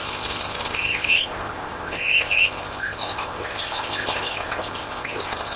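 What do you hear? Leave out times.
Wetland ambience: assorted high chirping calls over a steady noisy hiss.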